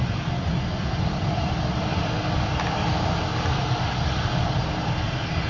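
Fokker 70's two rear-mounted Rolls-Royce Tay turbofans running steadily at low power, a continuous jet rumble and hiss that grows a little louder about half a second in.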